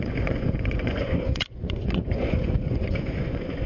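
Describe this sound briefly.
Wind buffeting a bike-mounted camera's microphone over the rumble of mountain-bike tyres on a dirt trail during a fast descent.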